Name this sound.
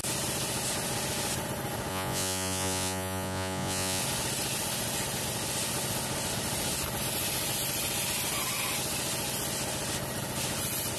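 spray gun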